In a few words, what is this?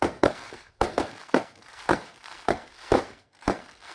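fireworks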